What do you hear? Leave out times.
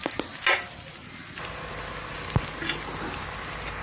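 A metal spoon stirring small dried fish in an aluminium basin.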